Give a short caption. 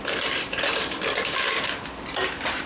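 A spatula scraping and knocking against the inside of a metal saucepan in quick, irregular strokes, working butter off its paper wrapper into the pan.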